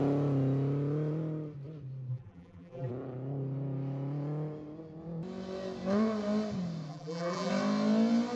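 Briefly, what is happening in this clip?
Rally car engines revving hard through a slow, tight corner, one car after another, the pitch climbing and dropping with throttle and gear changes, with some tyre squeal as the cars slide.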